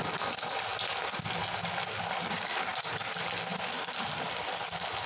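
Potato and carrot balls deep-frying in hot oil in a kadai: a steady sizzle scattered with small crackles and pops.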